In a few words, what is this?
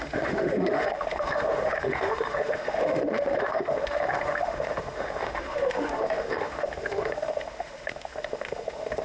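water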